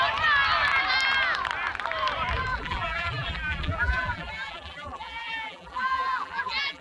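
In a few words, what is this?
crowd shouting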